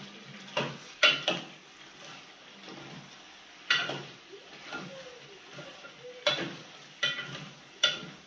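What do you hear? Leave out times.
A metal spoon stirring chicken pieces in an aluminium cooking pot.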